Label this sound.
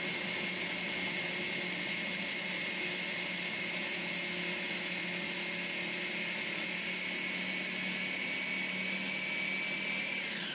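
food processor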